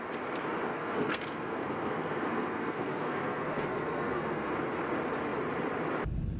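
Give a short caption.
Steady rumble of a jet airliner's cabin noise in flight, engines and airflow.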